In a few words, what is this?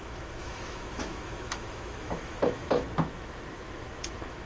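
knocking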